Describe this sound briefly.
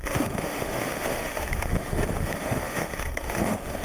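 Skis running fast over snow, picked up by a camera mounted on the ski itself: a loud, steady rumbling hiss from the bases and edges on the snow, with frequent small knocks as the ski rides over bumps.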